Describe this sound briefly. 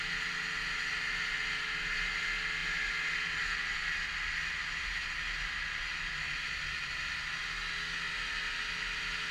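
Snowmobile engine running under way, its pitch rising and falling several times as the throttle changes, over a steady hiss.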